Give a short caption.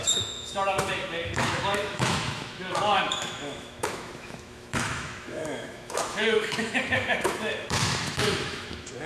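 Basketballs bouncing on a hardwood gym floor, irregular thuds throughout from dribbles and loose balls, with people talking in the background.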